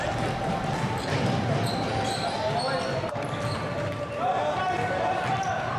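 Live sound of a youth basketball game in a gym: a basketball bouncing on the hardwood floor, with players' and spectators' voices calling out.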